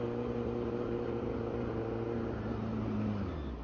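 Kawasaki Z900's inline-four engine running steadily at low speed, its note dropping and fading out about three seconds in.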